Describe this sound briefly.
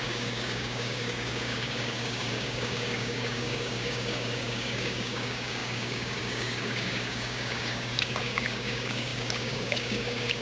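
Steady rush of circulating water with a constant low hum from an indoor pond's pump and water flow.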